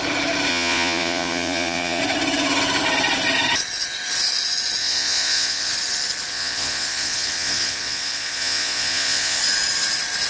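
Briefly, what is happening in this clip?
Bandsaw running and cutting through hard maple, in several edited passes.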